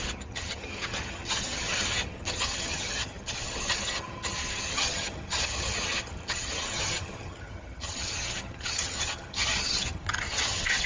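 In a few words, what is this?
spray can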